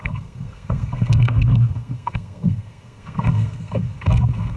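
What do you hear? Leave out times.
Hooked pescadilla (weakfish) thrashing at the surface beside a kayak as it is hauled in: irregular splashes and knocks.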